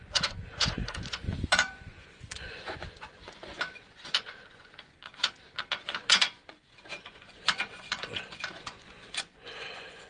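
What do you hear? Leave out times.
Hand ratchet clicking as bolts are worked loose on a snow blower's small engine.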